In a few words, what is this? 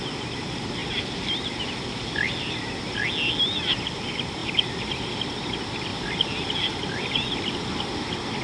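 bird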